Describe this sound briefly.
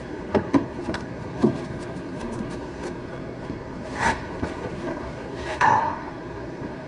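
Hand-tool and parts-handling noises during disassembly: scattered single clicks and knocks.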